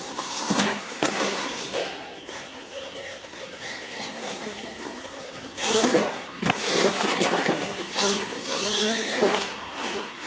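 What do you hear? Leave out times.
RC monster truck driving hard on a smooth indoor floor: its motor whines up and down in pitch with the throttle in several surges, with squeals as it accelerates and turns.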